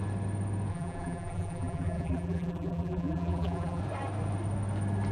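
Steady low hum of a shop interior, with faint voices far off.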